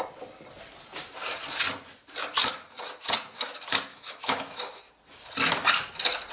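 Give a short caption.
Small Japanese hand plane (kanna) taking quick, repeated short strokes over hard walnut, each pass a rasping shaving cut.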